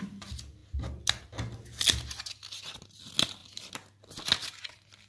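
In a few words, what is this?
plastic wrapper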